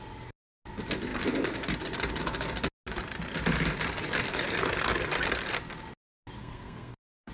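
Toy tram rolling along plastic track, a rattling run of quick clicks that is loudest as it passes. Several abrupt cuts to complete silence break it up, and after about six seconds only a faint steady hiss remains.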